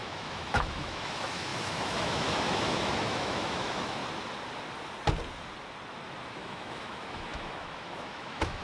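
Small waves washing onto a pebble beach, swelling and then easing off, with three short knocks a few seconds apart, about a half, five and eight seconds in.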